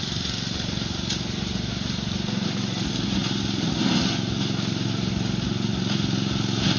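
Orec RM85B ride-on mower's engine running steadily as it cuts through tall grass, a steady low drone.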